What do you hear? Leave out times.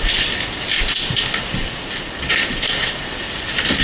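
Footsteps crunching and scraping over rubble, broken bricks and loose planks, in irregular steps.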